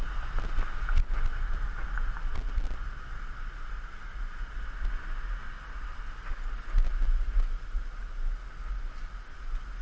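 Wind buffeting the microphone of a bicycle-mounted action camera while riding, a steady low rumble with an uneven level. A couple of sharp clicks near the end.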